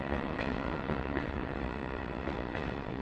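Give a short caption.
A string of Eaos open freight wagons rolling past: a steady rumble of steel wheels on rail with clicks over the rail joints.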